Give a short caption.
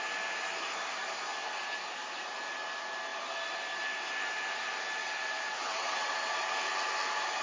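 Handheld hair dryer running steadily at full blow, its airflow with a high motor whine on top, as short hair is dried.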